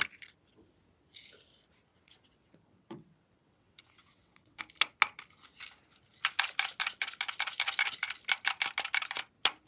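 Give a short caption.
Small plastic cosmetic bottles and slime containers being handled close to the microphone.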